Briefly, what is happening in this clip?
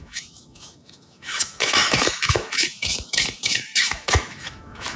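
A deck of cards being shuffled by hand.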